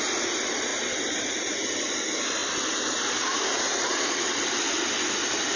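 Düden waterfall's falling water rushing steadily, an even noise with no breaks.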